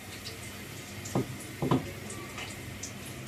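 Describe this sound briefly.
Kitchen tap running, water being drawn into a container.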